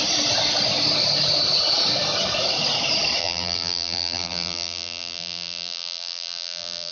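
CNC router with a 6 kW HSD spindle cutting into a wooden board: a loud, steady hissing cutting noise with a low rumble. About four and a half seconds in it drops away to a quieter, steady machine whine.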